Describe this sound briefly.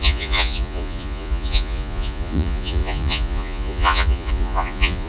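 Close-miked eating of crab: sharp clicks and crunches of teeth biting on the shell, with wet chewing between them.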